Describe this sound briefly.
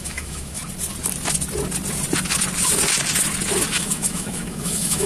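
Two cats mating: several faint, short low calls and a few light clicks.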